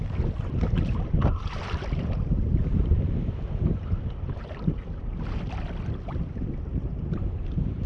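Wind buffeting the microphone over water lapping against a fishing kayak's hull on a choppy sea, steady throughout, with a few brief louder rushes of noise.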